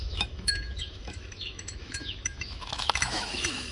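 Someone chewing, with faint scattered clicks and small clinks of a meal at an outdoor table, over a low rumble.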